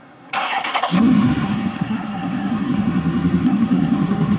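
2012 Chrysler 300 SRT8's Hemi V8 being remote-started. The starter cranks briefly about half a second in, and the engine catches with a short flare at about a second, then settles into a steady, even idle.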